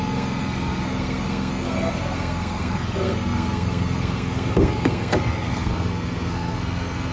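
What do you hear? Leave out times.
A 2006 Ford Focus's four-cylinder engine idling steadily.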